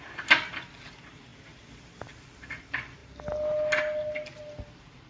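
Light clicks and knocks as a small drinking glass is handled at a plastic soda-bottle dispenser tap over a glass tabletop, with a steady tone starting about three seconds in and lasting about a second and a half.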